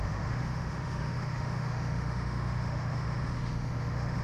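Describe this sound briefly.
Small boat's engine running steadily, a constant low drone that wavers slightly now and then.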